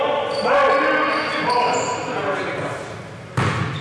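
Basketball bouncing on a gym floor, with one sharp bounce near the end that rings through the large hall.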